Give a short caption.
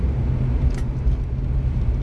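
ATR 72-600's Pratt & Whitney Canada PW127M turboprop running at taxi power, heard inside the cabin right beside the propeller.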